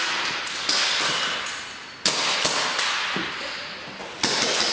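Airsoft pistols firing single shots: several sharp cracks a second or more apart, each ringing on in a long echo through a large, empty warehouse.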